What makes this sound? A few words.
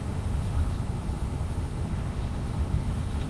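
fish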